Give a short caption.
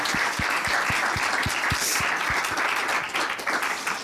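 Audience applauding.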